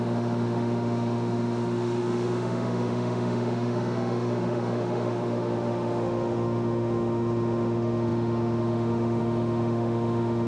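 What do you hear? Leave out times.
Engine and propeller of a 1948 Ryan Navion light aircraft, a steady, even drone heard from inside the cabin in flight.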